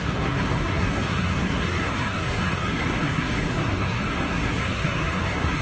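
Amphibious pontoon excavator's diesel engine running steadily.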